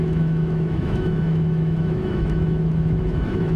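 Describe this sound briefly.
Steady cabin noise inside a Boeing 737-800 on final approach: the rush of airflow and the drone of its CFM56-7B jet engines.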